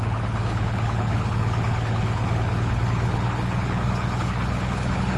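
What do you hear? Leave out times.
Heavy diesel engine of earthmoving equipment working.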